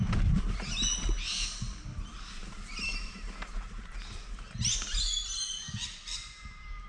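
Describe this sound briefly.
Birds chirping and calling over and over above a low rumble from wind and riding over the trail, broken by three heavy thumps.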